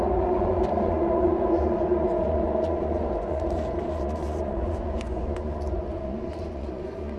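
A deep, steady rumble with a sustained drone over it, played from the light show's soundtrack through outdoor loudspeakers and fading a little toward the end.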